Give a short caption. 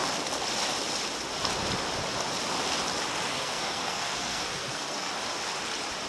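Sea water rushing and breaking along the hull of an ocean racing yacht sailing at speed, the bow wave foaming and spraying beside it. A steady rush, with a few brief knocks.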